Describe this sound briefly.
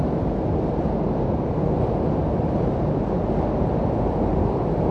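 Steady low rumble aboard a car ferry as it berths, from the ship's engines and wind on deck.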